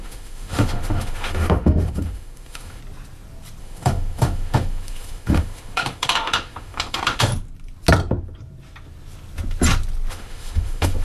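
Irregular metal clanks and knocks of a pry bar and hand tools against the spindle and lower control arm of a Can-Am Maverick's front suspension as they are pried apart, with a short lull about eight and a half seconds in.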